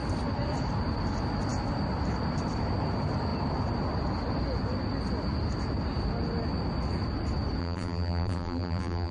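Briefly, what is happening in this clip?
Insects trilling in one unbroken high-pitched tone, over a steady low background rumble.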